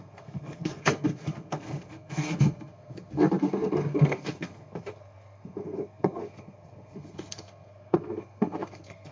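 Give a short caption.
Cardboard boxes being handled and packed: flaps scraping and folding, with knocks and thumps, coming in bursts with short pauses between them.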